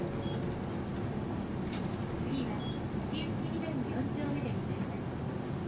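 Steady engine and road noise heard inside a moving city route bus, with a sharp rattle-like click about two seconds in.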